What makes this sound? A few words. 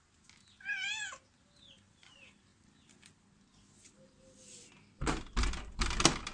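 cat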